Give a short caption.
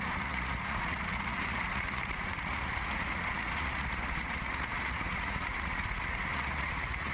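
Briggs & Stratton Animal single-cylinder four-stroke kart engine running steadily at racing speed, heard on board with strong wind rush on the microphone.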